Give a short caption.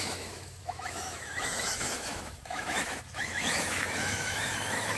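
Arrma Typhon TLR Tuned 1/8-scale electric RC buggy with a Max6 brushless motor, driven hard on loose dirt. The motor's high whine rises and falls with the throttle over the rush of tyres scrabbling on the dirt.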